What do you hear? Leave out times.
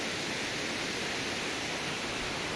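Water pouring over a concrete dam spillway and tumbling into rapids below: a steady, even rush of falling water.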